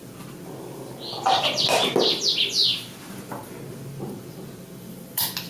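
A metal spoon clicking against a steel saucepan and a tub as chocolate paste is scooped and added, with sharp clicks about one and a half seconds in and again near the end. A few short falling chirps come about one and a half to two and a half seconds in.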